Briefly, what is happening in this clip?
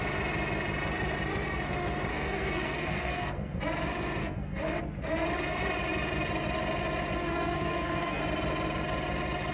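3,000 lb electric ATV winch on a truck-bed crane whining under load as it hoists a firewood log, over a steady low hum.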